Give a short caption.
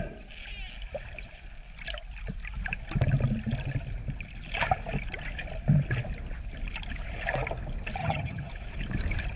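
Water sloshing and gurgling around an underwater camera near the surface, over a steady low rumble, with a series of sudden knocks through the first two-thirds.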